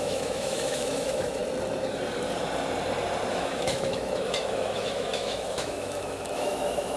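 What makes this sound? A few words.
gas burner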